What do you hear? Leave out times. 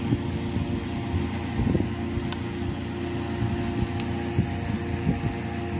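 A steady mechanical whir and hum, with many small low knocks and a few light clicks scattered through it.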